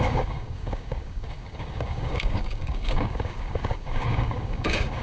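Handling noise from fish gear in a boat: a few sharp clicks and knocks as a metal lip-gripper and a landing net are worked, over a steady low rumble.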